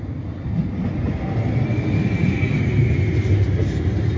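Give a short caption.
CAF Urbos 3 light-rail tram passing close by on steel rails.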